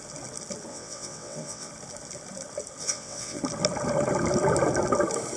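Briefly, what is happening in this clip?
Scuba diver's exhaled bubbles rushing out of the regulator underwater.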